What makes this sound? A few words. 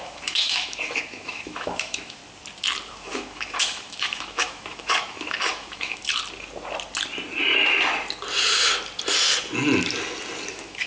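slurping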